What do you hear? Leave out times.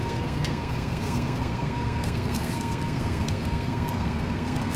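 A frying pan of lemon-butter sauce simmering as fried chicken cutlets are laid back into it.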